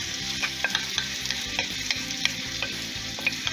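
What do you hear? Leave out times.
Hot oil and chilli-spice masala sizzling in a frying pan as quartered cooked limes are tipped in and stirred with a wooden spatula, the spatula clicking and scraping against the pan.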